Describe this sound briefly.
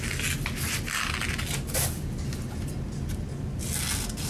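Scissors cutting paper in a series of short snips with pauses between them, over a steady low hum.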